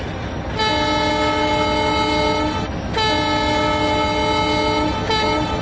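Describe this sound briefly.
Train horn sounding a chord over a steady train rumble.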